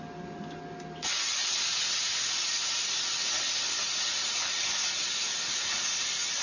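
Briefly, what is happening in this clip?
Cheap plasma cutter at work: a steady machine hum.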